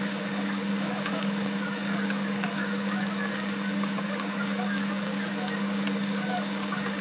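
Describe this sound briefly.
Green chilies and fried tofu puffs sizzling in oil in a non-stick frying pan while being stir-fried, with occasional light scrapes and taps of a wooden spatula, over a steady low hum.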